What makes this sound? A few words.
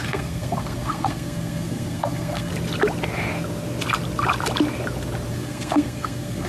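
water splashing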